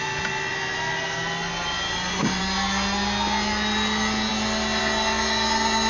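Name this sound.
CNC spindle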